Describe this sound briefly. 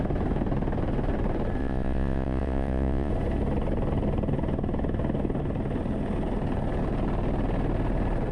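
Helicopter in flight, heard from inside the cabin: steady rotor and engine noise with a thin, steady high whine over it.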